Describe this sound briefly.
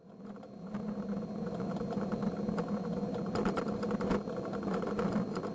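A vehicle driving, with steady engine and road noise picked up by a camera mounted low near the road.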